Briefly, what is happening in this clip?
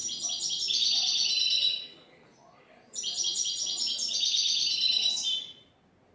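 European goldfinch singing.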